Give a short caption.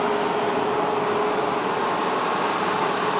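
Konstal 105Na two-car tram coming into the stop and standing at the platform. A steady hum is held throughout under a broad, even rushing noise.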